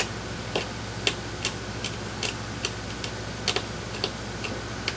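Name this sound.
scraping tool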